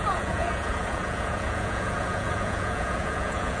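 Steady low rumble of a vehicle engine idling, even and unchanging throughout.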